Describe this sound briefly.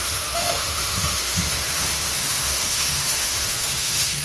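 Tap water running steadily into a stainless steel sink, splashing over grapes being rinsed by hand in a plastic colander.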